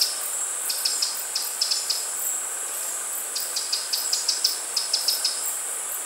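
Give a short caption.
Insects stridulating: a steady high-pitched buzz.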